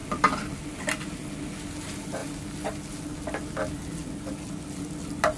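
A wooden spatula stirring cluster beans and tomatoes in a nonstick frying pan, giving scattered light taps and scrapes, over a faint steady hum.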